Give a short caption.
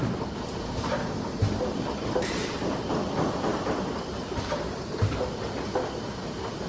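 Automatic bottle filling and heat sealing line running: a steady mechanical clatter of the conveyor and rotary star wheel, with plastic bottles knocking against each other and the guide rails. Brief hissing bursts come now and then.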